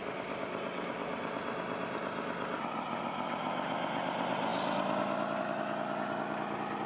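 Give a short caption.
Simulated diesel truck engine from an RC scale truck's sound module, running steadily and growing louder as the truck comes past.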